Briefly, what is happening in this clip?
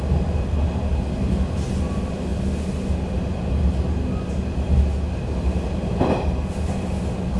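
Inside the carriage of a JR 485-series electric train running at speed: a steady low rumble with the wheels clicking over rail joints.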